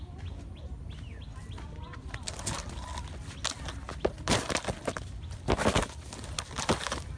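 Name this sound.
chicken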